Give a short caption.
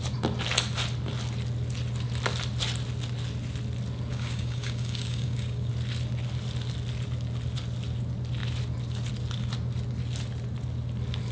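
Clear slime mixed with crushed orbeez (water bead) pieces being stretched and torn by hand, giving scattered crinkling crackles and small pops.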